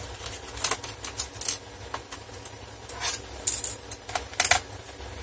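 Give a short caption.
Scattered small clicks and taps as a screwdriver undoes the small screws in a Toshiba Satellite C850 laptop's plastic underside casing, about ten in all, irregularly spaced.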